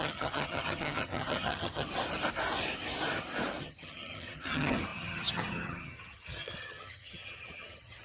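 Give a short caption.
Hand brush scrubbing carpet pile in rapid back-and-forth strokes, agitating a paint-removing solution into paint spots by hand.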